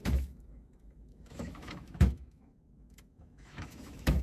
Sound effects > Objects / House appliances
Refrigerator drawers sliding open and closed.